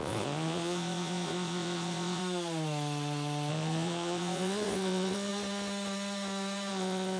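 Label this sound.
chainsaw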